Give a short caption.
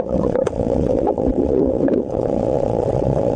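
Underwater sound of a river current heard through a submerged camera: a steady muffled rushing with scattered sharp clicks and knocks.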